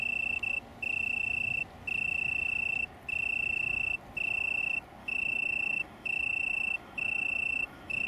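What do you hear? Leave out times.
Male Italian tree cricket (Oecanthus pellucens) singing.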